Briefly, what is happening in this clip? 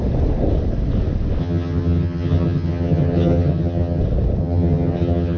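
Loud, steady wind rush and buffeting on a camera microphone mounted on a hang glider in flight, a dense low rumble from the airflow past the glider.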